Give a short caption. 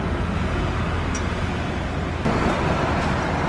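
Steady road traffic noise.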